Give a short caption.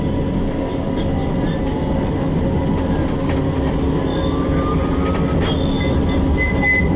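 Tram running, heard on board: a steady rumble with a motor whine rising in pitch.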